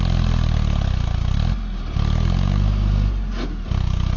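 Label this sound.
tractor engine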